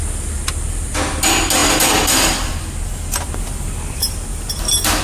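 Ratchet wrench working a gearbox-to-engine bolt: scattered sharp metal clicks, then a quick, even run of clicks at about four a second near the end.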